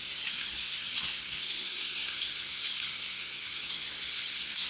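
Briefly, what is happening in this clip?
Model electric railcar running slowly along the track: a faint steady hiss of wheels and motor, with two sharp clicks.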